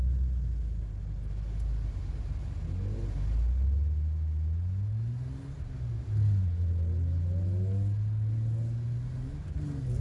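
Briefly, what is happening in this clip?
Car engine revving hard in repeated climbs, the pitch rising, dropping back and rising again, over a low rumble, heard from inside a car sliding on a snowy road.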